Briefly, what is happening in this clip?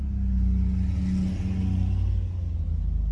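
A motor vehicle's engine runs with road noise.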